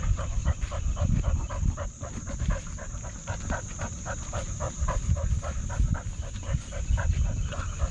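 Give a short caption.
A dog panting quickly and evenly, heard up close from a camera strapped to its back, over a low rumble of movement against the microphone.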